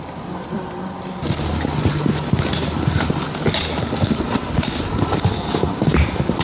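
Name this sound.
footsteps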